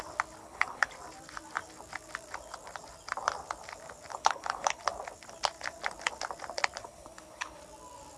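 A spoon clinking against a ceramic bowl while beating an egg mixture: quick, irregular clinks, several a second, thickest around the middle.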